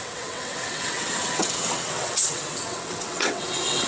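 Three short metallic clicks, the loudest about midway, as a screwdriver and small metal parts knock against a sewing machine during assembly, over a steady background hum.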